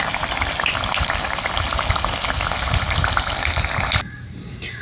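Besan-battered potato slices deep-frying in hot oil on a low flame: a steady sizzle dotted with small pops and crackles, which cuts off suddenly about four seconds in.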